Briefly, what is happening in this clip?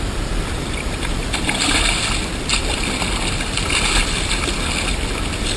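Hooked bluefish thrashing and splashing at the surface beside a kayak.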